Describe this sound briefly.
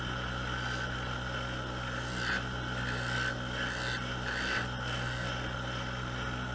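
Small wood lathe running steadily, its electric motor and spindle humming as it turns a short wooden workpiece.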